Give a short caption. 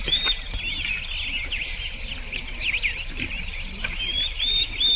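Small birds chirping and twittering, many quick high arching notes overlapping throughout.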